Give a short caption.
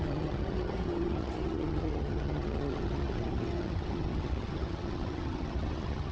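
Engine and drivetrain of a 2015 Gillig Advantage transit bus, heard from inside the cabin while it drives: a steady rumble with whines that rise and fall in pitch as it speeds up and slows down.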